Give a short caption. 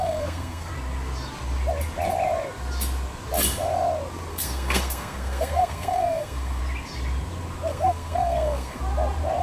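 Spotted dove cooing.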